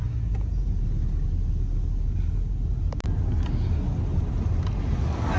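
Steady low road and engine rumble inside a moving car's cabin, with one sharp click about two and a half seconds in and a brief rushing swell near the end.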